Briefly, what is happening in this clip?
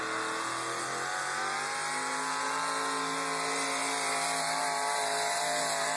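Pickup truck engines running hard under load as they drag a pulling sled.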